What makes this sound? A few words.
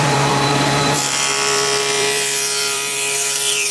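table saw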